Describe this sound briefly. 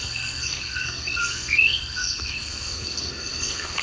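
Night chorus of coqui frogs: many overlapping short two-note calls, each ending in a quick upward sweep, repeating without pause over a steady high-pitched insect drone.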